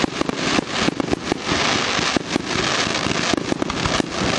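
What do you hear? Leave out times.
Fireworks going off.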